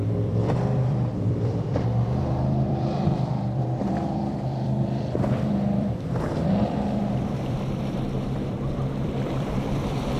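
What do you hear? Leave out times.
High-powered multi-engine boats running at speed in turn, led by a center console on triple Mercury 350 outboards: a steady engine drone over the hiss of spray and hull on water, with wind on the microphone.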